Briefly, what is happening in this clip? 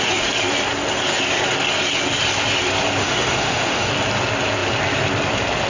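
Onions, ginger-garlic paste and green chillies sizzling in hot oil in an aluminium pot while a steel spoon stirs them.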